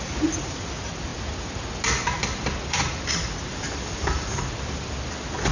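Sharp clicks and light taps of hand tools and parts being handled while a CRT computer monitor is taken apart. Quiet for about two seconds, then about half a dozen irregular clicks.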